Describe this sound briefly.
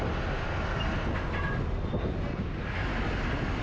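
Engine and cabin noise of a TNSTC state bus heard from inside near the front as it moves slowly through a bus station. The noise is a steady low hum with no clear change in level.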